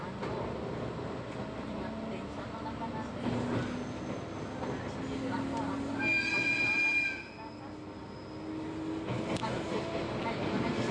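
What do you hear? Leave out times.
Running noise of a JR 719 series electric multiple unit heard from inside the car, with a motor whine climbing slowly in pitch as the train gathers speed.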